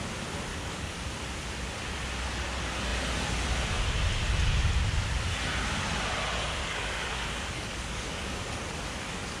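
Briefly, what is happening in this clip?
Heavy rain pouring steadily in a severe thunderstorm.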